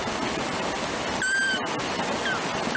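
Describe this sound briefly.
Three-week-old kittens mewing: four short, high-pitched mews.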